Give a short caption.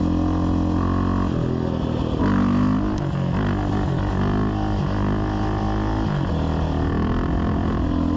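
Yamaha Raptor 700R's single-cylinder engine running through a full CT Racing aftermarket exhaust and FCI intake while the quad is ridden on pavement.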